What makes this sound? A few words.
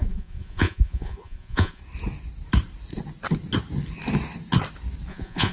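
digging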